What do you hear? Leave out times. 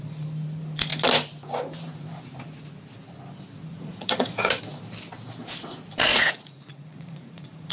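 Crystal beads clinking against a glass bowl and a mirror as they are picked up and set one by one around the mirror's rim.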